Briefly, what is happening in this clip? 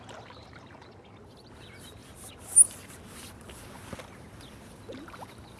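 Water splashing and trickling as a landing net holding a bream is lowered into shallow lake water and the fish is released.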